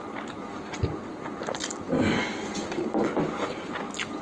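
Close-up eating sounds of people eating mutton biryani with their hands: chewing, and fingers working the rice on the plates. A few light knocks, the sharpest about three seconds in.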